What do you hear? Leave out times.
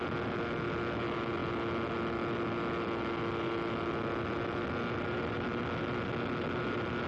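Small high-revving engine running at a steady pitch.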